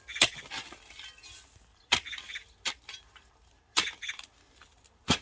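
Steel round-point shovel blade jabbed into stony soil, striking stones with five sharp clinks, some followed by short scraping through dirt and gravel.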